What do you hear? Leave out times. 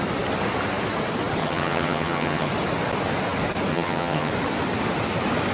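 Steady, even rushing noise with no pitch.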